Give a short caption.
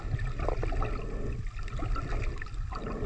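Water gurgling and sloshing around a camera held in shallow sea water, a steady wash of noise broken by many small irregular gurgles.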